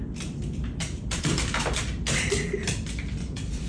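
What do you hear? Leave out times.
Irregular taps and clicks of a white cockatoo's feet and beak on a hard tabletop as it walks and pecks about, with a few sharper knocks.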